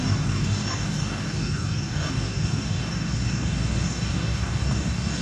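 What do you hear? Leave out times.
A steady low rumble.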